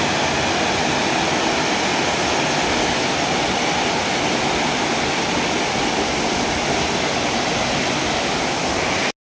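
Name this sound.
river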